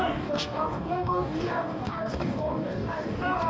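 Raised voices in a boxing arena, overlapping shouts of advice from the corners and crowd. There is a single sharp knock about two seconds in.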